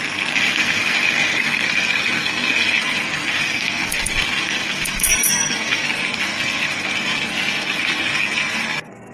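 Flour-battered chicken pieces deep-frying in a pot of hot oil: a steady, loud sizzle that cuts off suddenly near the end. Around the middle, a few sharp clicks and a short high chime cut across it.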